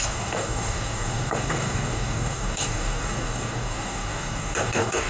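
Fried onion-tomato masala sizzling gently in a nonstick wok, with a few light clicks. Near the end a quick run of sharp taps as a steel spoon knocks against the pan while yogurt is added.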